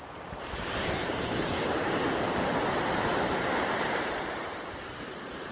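A sea wave breaking and washing up the sand, swelling about a second in and easing off near the end, with wind buffeting the microphone.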